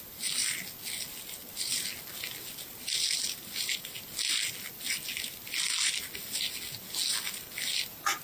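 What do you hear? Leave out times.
Thin wooden ear pick scraping and scratching inside an ear canal, picked up close by a wireless microphone held against the ear.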